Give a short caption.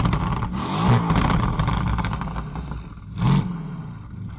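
Mercedes-AMG GT R's twin-turbo V8 with a decatted Fi valved exhaust being revved repeatedly while stationary, each rev rising and falling.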